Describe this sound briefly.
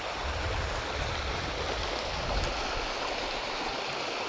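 Small mountain creek running over rocks, a steady rushing babble.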